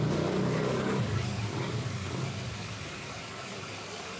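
A motor engine running steadily, fading away over the first couple of seconds and leaving a soft steady hiss.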